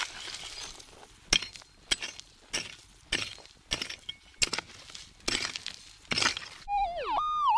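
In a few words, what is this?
metal detector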